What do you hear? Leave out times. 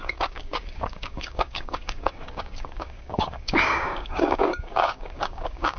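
Close-miked eating of spicy enoki mushrooms in chili sauce.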